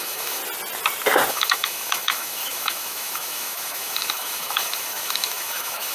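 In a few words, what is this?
clicks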